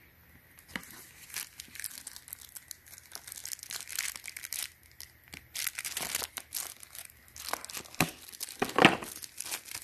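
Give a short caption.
Thin clear plastic packet being crinkled and torn open by hand.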